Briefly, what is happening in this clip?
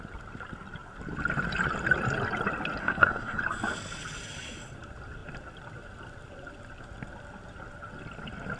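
Scuba diver breathing through a regulator underwater.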